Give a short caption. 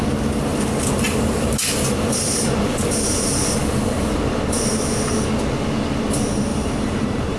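Diesel engine and running gear of a ČD class 842 diesel railcar heard from the driver's cab, a steady hum while the train runs along.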